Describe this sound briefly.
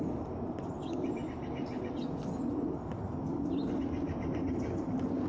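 Outdoor birdsong: small birds chirping now and then over a low, repeated cooing.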